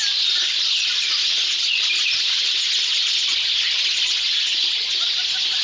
Almeidinha, Guarda, Portugal - Evening Birds
Place: Almeidinha, Guarda, Portugal
Recorder: Olympus LS-P4
Situation:Birds chirping loudly on top of a tree in a portuguese village up north.
Recorded without any windshield, using the built-in 3 microphones of the recorder.